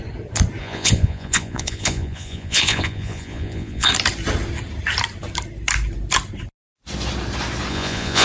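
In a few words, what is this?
slime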